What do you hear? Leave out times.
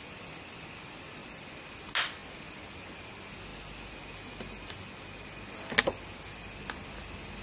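Plastic back cover of a Samsung A20 phone being pressed shut along its edges: about ten small, irregular clicks as the cover's clips snap into place.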